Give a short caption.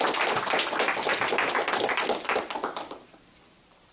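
Audience applauding.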